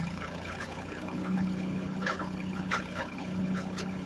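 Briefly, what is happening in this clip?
Small single-cylinder engine of a drum wood chipper, running on wood gas, holding a steady speed while its drum cracks and splinters branches fed into the chute. Sharp cracks come throughout.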